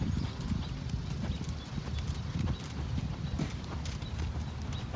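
Horse's hooves striking soft sand arena footing as it moves around on the lunge line: a string of dull, muffled thuds.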